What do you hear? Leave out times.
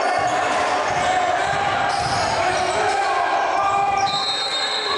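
Live basketball game in a gym: the ball bouncing on the hardwood court and sneakers squeaking, over the voices of players and spectators echoing in the hall.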